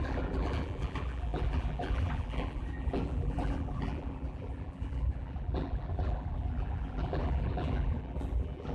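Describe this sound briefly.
Passenger coaches of an express train rolling past close by: a steady rumble of wheels on the rails, with sharp clicks as the wheels cross rail joints.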